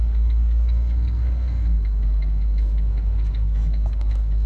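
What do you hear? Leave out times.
Steady low rumble of a vehicle's engine running, heard inside the cab.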